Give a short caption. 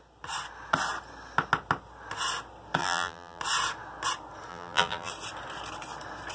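Close handling noises.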